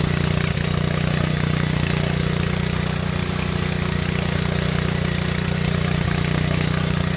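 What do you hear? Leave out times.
Oshima XD1 mini tiller's small petrol engine running steadily under load as its rotary tines churn dry, grassy soil.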